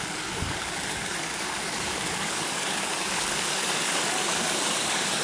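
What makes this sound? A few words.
stream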